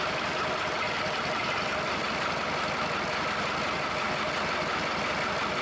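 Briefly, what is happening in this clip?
Perkins four-cylinder diesel engine of an old Chamberlain tractor crane running steadily on all four cylinders at a raised idle, wound up because it cuts out when set too low.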